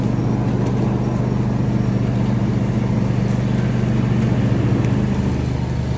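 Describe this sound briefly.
Small engine of a DR EX675 walk-behind trimmer mower running steadily as it clears brush.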